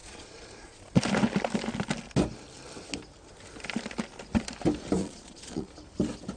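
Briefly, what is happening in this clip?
Hands rummaging through potting compost in a pot to find potatoes: irregular rustling and crumbling, with scattered knocks.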